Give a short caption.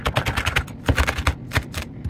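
Chef's knife chopping fresh parsley on a wooden cutting board.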